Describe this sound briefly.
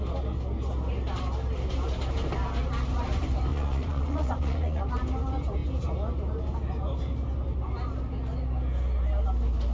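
Alexander Dennis Enviro500 MMC double-deck bus under way, its Cummins ISL8.9 diesel engine and Voith DIWA automatic gearbox running with a loud, steady low drone.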